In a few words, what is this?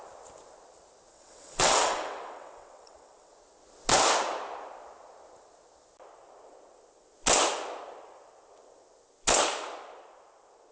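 gunshot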